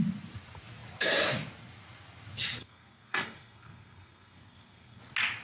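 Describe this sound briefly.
Sharp clicks of snooker balls.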